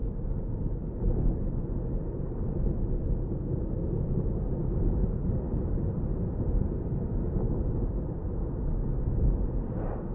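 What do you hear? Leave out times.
Mercedes W210 AMG's 5.0 V8 running at a steady cruise, heard from inside the cabin with low tyre and road rumble.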